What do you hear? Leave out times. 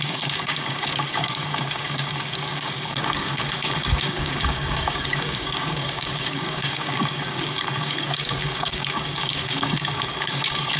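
Fire crackling: a dense, irregular stream of small pops and snaps over a steady hiss, with a low steady hum underneath.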